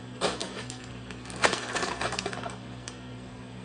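A soft plastic pack of makeup remover wipes being picked up and handled, crinkling and clicking in two spells: a short one about half a second in and a longer one from about a second and a half.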